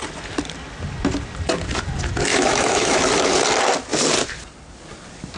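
Snow shovels scraping through snow: a few sharp knocks, then a long scrape of about a second and a half and a shorter one just after.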